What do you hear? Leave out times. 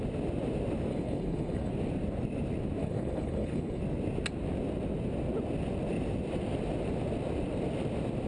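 Steady wind rumble on the camera microphone mixed with mountain bike tyres rolling over a dirt and gravel fire road on a descent.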